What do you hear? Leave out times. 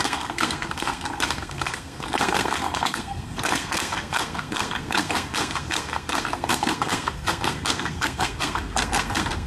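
Flamenco footwork (zapateado): many dancers' heeled shoes striking the pavement together in a rapid, steady stream of sharp taps.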